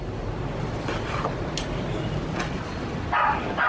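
A dog barking: faint barks, then two loud barks about half a second apart near the end.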